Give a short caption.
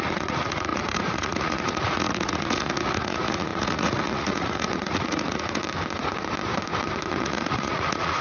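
Fireworks barrage: a dense, unbroken stream of rapid bangs and crackles, with a steady high tone running underneath.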